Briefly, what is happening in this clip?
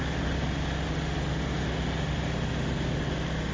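Light aircraft's piston engine and propeller droning steadily in flight.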